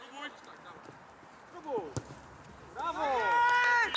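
Football players shouting on the pitch, with a sharp thud of a kicked ball about two seconds in. Near the end comes a loud, long, high shout that celebrates a goal.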